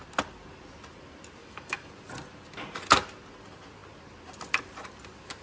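Scattered clicks and knocks of hard plastic as a small cooling fan is handled and worked at inside a projector's plastic case, the loudest knock about three seconds in.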